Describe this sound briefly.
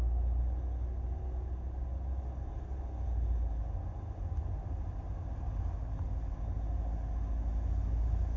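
Skoda Kodiaq driving along a road: a steady low rumble of tyre and wind noise, swelling slightly now and then.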